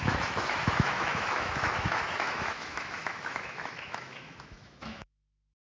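Audience applauding, many hands clapping, dying away over a few seconds until the sound cuts off abruptly about five seconds in.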